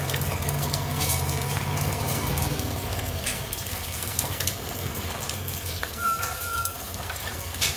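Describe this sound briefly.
Rainwater pouring off a roof terrace and splashing steadily, with light rain dripping and pattering in many small drops.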